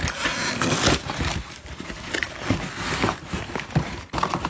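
Cardboard box flaps and packing being handled, rustling and scraping, with a sharp knock about a second in and a few smaller knocks after it.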